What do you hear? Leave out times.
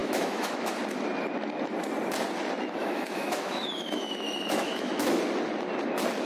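New Year's Eve fireworks going off without a break: a dense run of bangs and crackling, with a few short whistles.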